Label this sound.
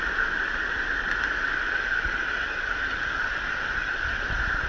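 miniature train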